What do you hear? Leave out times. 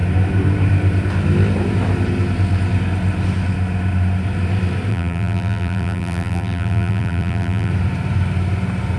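An engine idling steadily, a continuous low hum.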